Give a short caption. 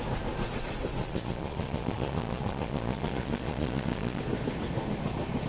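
Indian express passenger train running along the track, heard from on board: a steady rumble of wheels on the rails.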